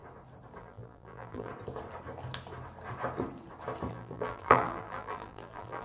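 Hands kneading and squeezing soft slime that has just had water worked into it in a glass bowl: irregular wet squelching and squishing, with sharp pops about two seconds in and, loudest, near four and a half seconds in.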